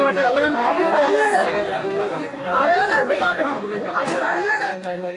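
A crowd of people talking loudly over one another, several voices at once.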